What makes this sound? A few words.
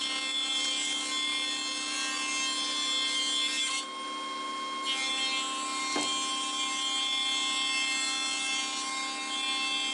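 wood shaper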